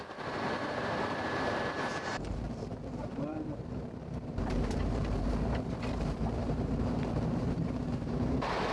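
Truck engine rumble with a steady low drone, heard from inside the cab of a tank truck, coming in about four and a half seconds in after a stretch of faint room hum.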